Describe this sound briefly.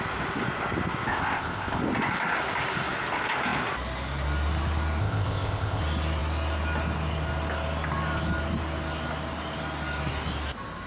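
Outdoor sound at a construction site.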